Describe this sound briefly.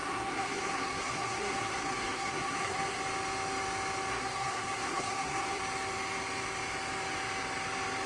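1986 Tsugami MA-3H CNC horizontal machining center, with its gear-driven spindle, running a program: a steady machine whine of several tones over a hiss.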